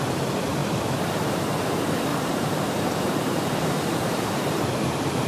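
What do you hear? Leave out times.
Steady rush of a stream running through a rocky gorge, an even unbroken noise.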